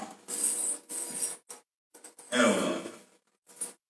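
A man's voice trails off, then he takes a long breath close to the microphone. About two and a half seconds in he makes a short vocal sound that falls in pitch.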